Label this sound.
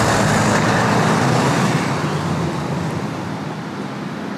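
car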